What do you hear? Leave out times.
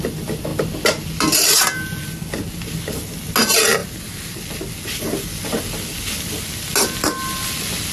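A metal slotted spatula scrapes and knocks against a stainless steel honeycomb wok while mushrooms are stir-fried, over a steady low sizzle.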